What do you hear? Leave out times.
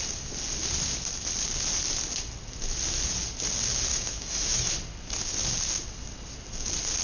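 Paint roller on an extension pole being rolled back and forth across a ceiling.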